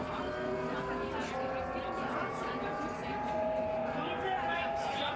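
Tram running along its track, heard from inside the rear car: a steady rumble with several whining tones that slowly glide up and down in pitch.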